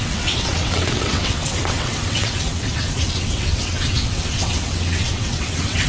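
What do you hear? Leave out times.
Steady rain falling, with many small drip and drop ticks.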